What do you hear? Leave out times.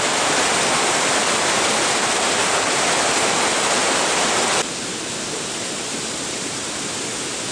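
Fast mountain river rushing over stones.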